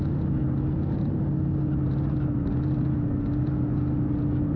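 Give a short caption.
Snowmobile engine running at a steady cruising speed while travelling, a constant drone whose pitch hardly changes.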